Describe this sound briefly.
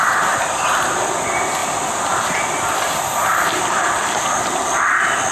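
Jungle ambience.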